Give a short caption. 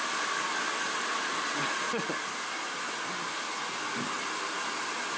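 Hand-held hair dryer running steadily, an even rush of blown air.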